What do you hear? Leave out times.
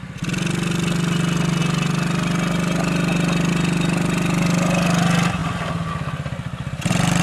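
The small single-cylinder four-stroke engine of a Coolster ATV-3125XR-8U 125cc quad running steadily while it is ridden. It grows louder and quieter several times.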